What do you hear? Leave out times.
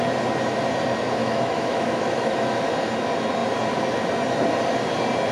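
Steady rushing noise with a faint, even hum on a cargo ship under way, unchanging throughout.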